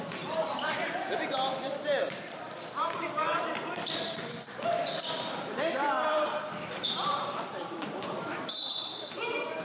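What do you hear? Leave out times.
Basketball game in a gym: a basketball bouncing on the hardwood court, with short high sneaker squeaks and indistinct shouting and chatter from players and onlookers, all echoing in the large hall.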